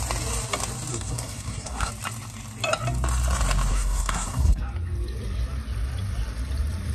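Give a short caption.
A spoon stirring and scraping in a metal cooking pot on the stove.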